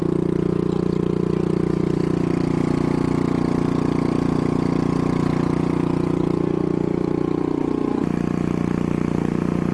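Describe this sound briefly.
An engine running steadily at idle.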